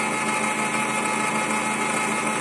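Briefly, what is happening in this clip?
Homemade CNC router spindle with a 6 mm end mill machining a wooden sphere as the blank turns on the rotary axis. The spindle motor and the cutting run as a steady mechanical drone with several even tones over a hiss.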